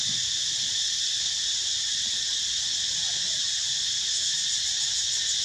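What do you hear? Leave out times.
Steady insect chorus: a continuous high-pitched buzzing drone that does not let up.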